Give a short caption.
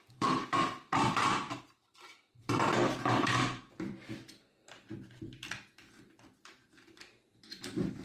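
Irregular wooden knocks and clatter of pine drawer boards being picked up and set down on a wooden tabletop, with some handling of wooden dowels.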